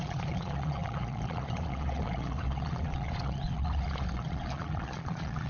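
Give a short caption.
Water trickling steadily, with a few light knocks.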